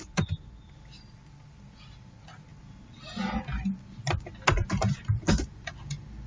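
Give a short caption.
Computer keyboard typing.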